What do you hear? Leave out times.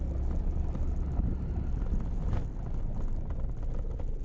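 Motor scooter riding over a rough dirt lane, heard through a phone clamped in a mount on the scooter: the engine runs under a constant shaking rattle from the scooter's heavy vibration, with three harder knocks from bumps.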